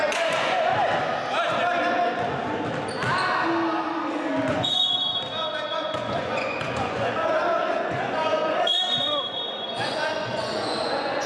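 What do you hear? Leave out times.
Echoing basketball-gym hubbub: players' voices overlapping, with a basketball bouncing on the hardwood floor and sharp knocks of play.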